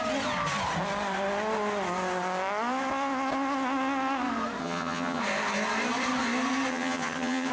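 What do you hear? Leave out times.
Peugeot 306 Maxi rally car's 2-litre four-cylinder engine driven hard.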